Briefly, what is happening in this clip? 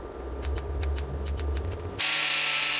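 Pulse repair welder crackling with a rapid train of sharp clicks as it lays down weld dots.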